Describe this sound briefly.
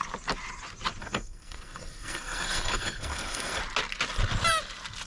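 Hard plastic parts of a baby walker clicking and knocking together as they are fitted, with a few short high-pitched squeaks.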